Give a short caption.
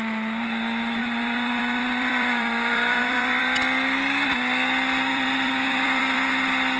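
Sport motorcycle engine held at high revs at track pace, its pitch sagging and climbing gently with the throttle.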